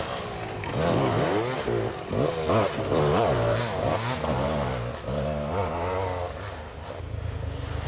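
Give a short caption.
Several dirt bikes riding past one after another, their engines revving up and down with the throttle as each one comes by, with short lulls between passes.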